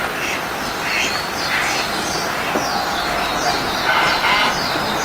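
Small birds chirping in the background, a scatter of short high calls.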